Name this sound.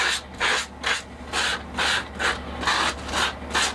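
hand sanding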